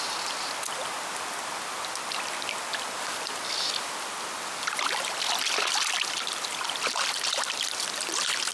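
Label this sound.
water splash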